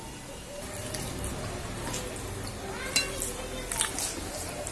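Fingers mixing rice and curry on a stainless steel plate, with a few soft wet clicks of eating, over a low steady hum.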